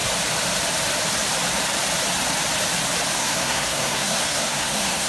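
Hot-spring spa pool's hydrotherapy water jets churning the water: a steady, unbroken rush of splashing, bubbling water.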